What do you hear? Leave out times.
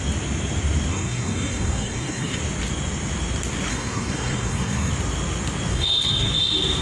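Steady high-pitched chirring of night insects.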